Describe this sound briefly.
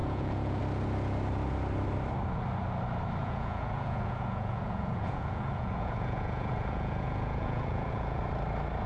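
Royal Enfield Himalayan's single-cylinder engine running steadily under way, heard from on the bike.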